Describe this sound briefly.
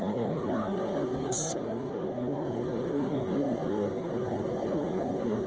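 Steady road and wind noise of a car driving along a highway, picked up inside the vehicle.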